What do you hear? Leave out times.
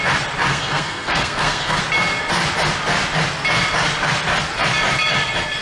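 Steam locomotive Tweetsie #190, a Baldwin 4-6-0, working hard with a steady rhythmic chuff of exhaust and steam hiss, growing louder as it approaches.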